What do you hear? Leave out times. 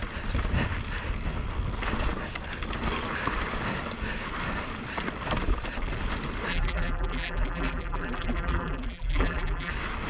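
Mountain bike riding a rough dirt singletrack.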